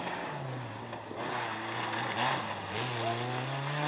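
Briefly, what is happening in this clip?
Rally car engine accelerating hard up the road.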